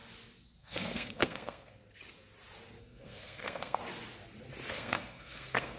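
Footsteps on a staircase, with a few sharp scuffs and taps at irregular intervals amid a soft rustling.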